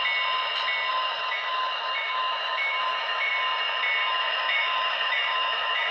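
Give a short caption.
Tsunami DCC sound decoder in an HO-scale Athearn Genesis SD60I model diesel locomotive, playing its diesel engine sound through the model's small speaker as it runs. Behind the engine sound a bell-like ding repeats at an even pace throughout.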